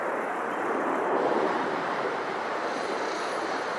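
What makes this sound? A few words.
helicopter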